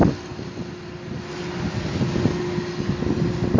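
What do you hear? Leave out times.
Ship's deck crane machinery running with a steady hum, with irregular knocks and clanks.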